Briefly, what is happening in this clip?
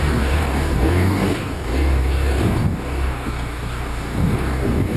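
Hero Xpulse 200 motorcycle's single-cylinder engine pulling the bike up a rough trail, the revs rising and easing with the throttle.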